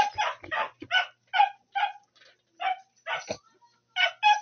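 A dog giving a quick run of short, high-pitched yips and barks, about two or three a second, with a brief pause a little past the middle.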